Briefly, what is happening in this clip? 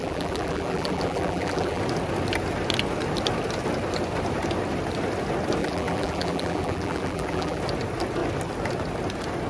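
Rain falling steadily, heard through an open car window, with many scattered sharp drop impacts on the car.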